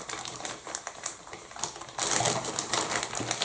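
Clear resealable plastic bag of grey plastic model-kit sprues crinkling and rustling as it is handled, with scattered small clicks, louder from about two-thirds of the way in.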